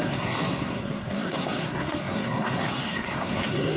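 Outdoor ambience: a steady high insect drone with short, falling bird-like chirps and a few sharp clicks scattered through it.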